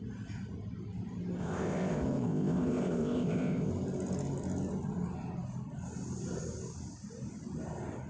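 A motor vehicle engine passing, rising to a peak about two and a half seconds in and then fading, over a steady low hum.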